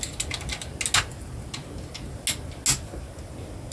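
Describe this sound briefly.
Plastic LEGO bricks clicking and clattering as a small brick-built model car is pressed together and handled: scattered light clicks, with short bursts of clatter.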